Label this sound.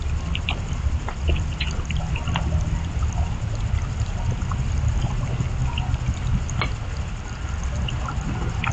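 owl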